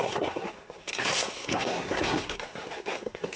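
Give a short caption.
Fabric bedding being handled and spread out on a snow-covered tent floor: rustling and scraping in irregular bursts.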